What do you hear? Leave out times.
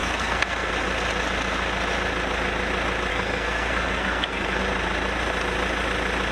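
Diesel engine of a Case backhoe loader running steadily while the backhoe digs a trench in dirt and gravel.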